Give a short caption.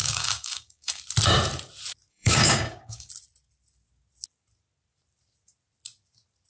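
A garlic bulb being broken apart into cloves by hand on a wooden cutting board: papery skins crackling and cloves snapping off in a run of crunches.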